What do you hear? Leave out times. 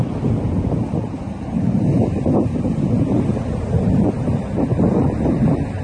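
Cyclone-driven storm waves breaking against a seawall and shore, with strong wind buffeting the microphone.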